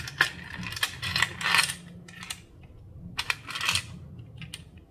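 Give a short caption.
Clear slime worked by hand, giving irregular crisp clicking and crackling pops.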